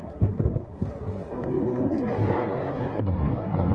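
Blasted industrial chimney giving way: low rumbling with a few dull thumps about half a second in, the noise building toward the end.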